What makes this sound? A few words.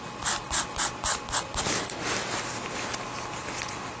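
pen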